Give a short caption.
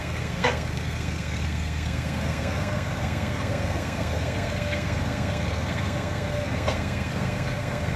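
JCB backhoe loader's diesel engine running steadily.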